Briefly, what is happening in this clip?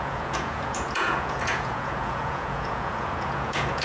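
Metal tools clinking and clattering in irregular knocks.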